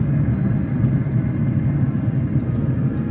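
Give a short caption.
A steady low rumble with no beat and no distinct knocks or tones.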